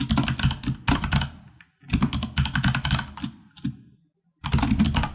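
Computer keyboard typing in quick runs of keystrokes, with a short pause a little past halfway.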